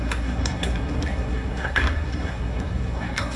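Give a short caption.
Cats crunching dry kibble from metal bowls: faint, scattered crunches.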